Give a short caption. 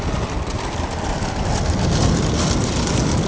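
Bullock racing cart pulled by a pair of galloping bulls on asphalt.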